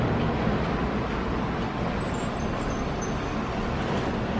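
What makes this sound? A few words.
jet engine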